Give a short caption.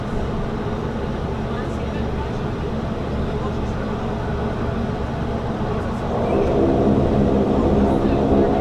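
Saab 340B's General Electric CT7 turboprop engine and propeller droning steadily at taxi power, heard from inside the cabin beside the wing.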